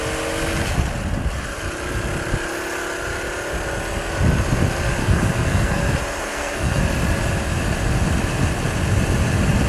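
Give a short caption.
Suzuki Shogun SP 125 motorcycle's single-cylinder four-stroke engine pulling away and accelerating.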